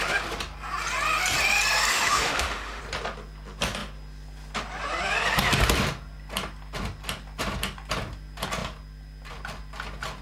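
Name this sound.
RC truck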